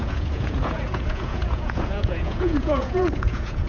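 Several people talking in the background, with a steady low rumble of wind on the microphone and a few short clicks.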